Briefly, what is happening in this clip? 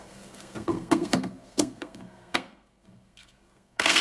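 Groundnuts and water in a countertop blender: water poured into the plastic jar, a few knocks and clicks as the jar is fitted onto the base.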